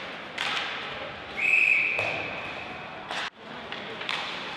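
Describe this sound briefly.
Irregular sharp knocks and thuds of play, about eight of them scattered through the stretch.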